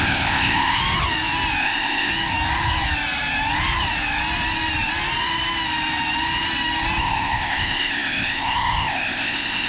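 GEPRC FPV quadcopter's brushless motors and propellers whining steadily, the pitch bending up and down together as the throttle changes.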